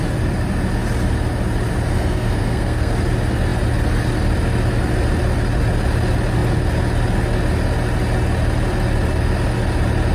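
Diesel multiple unit's underfloor engine idling steadily at a station platform.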